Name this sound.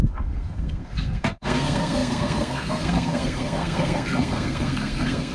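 pouring slurry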